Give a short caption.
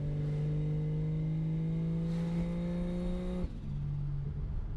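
Toyota 1JZ-GTE straight-six in a Holden VB Commodore, heard from inside the cabin while driving.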